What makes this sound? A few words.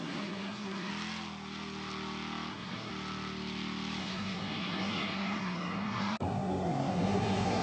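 race truck engine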